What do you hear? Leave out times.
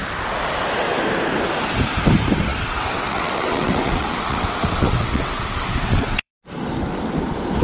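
A waterfall rushes steadily into a pool, with wind buffeting the microphone in irregular low gusts.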